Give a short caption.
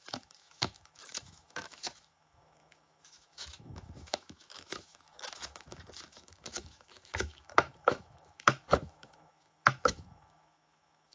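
Thin clear plastic blister tray crinkling and popping as soft clay discs are pressed out of its cups, in irregular runs of sharp crackles and clicks with short pauses between.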